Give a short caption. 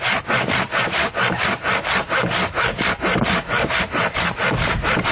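Silky pruning saw cutting through a green aspen pole by hand, in quick, even push-pull strokes.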